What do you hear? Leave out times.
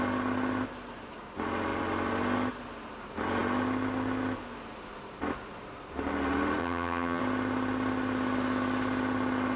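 Tatra 6x6 trial truck's diesel engine revved hard in repeated bursts, dropping back between them, while the truck is stuck nose-down in a mud pit.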